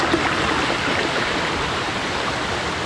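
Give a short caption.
Small rocky mountain stream running and splashing over stones and little drops, a steady rush of water.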